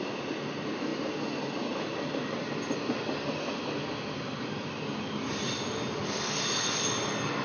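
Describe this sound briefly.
Double-stack intermodal freight train rolling past, its container cars making a steady rumble and rattle on the rails.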